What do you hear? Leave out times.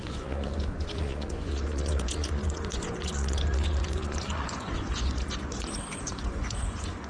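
Two kittens eating wet cat food from a plate: steady chewing and smacking with many small wet clicks.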